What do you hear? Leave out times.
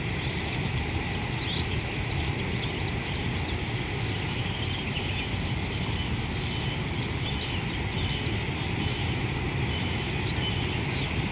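Natural ambience: a steady high insect drone with scattered short bird calls over a low rumble of background noise.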